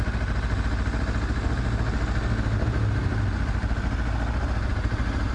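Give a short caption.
Kawasaki Ninja 250R's parallel-twin engine running as the bike rides and slows.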